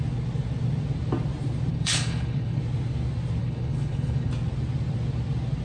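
Steady low hum of shop background, with one sharp tap about one and a half seconds in and a couple of faint ticks as rags, tools and a can are handled on a metal-topped workbench.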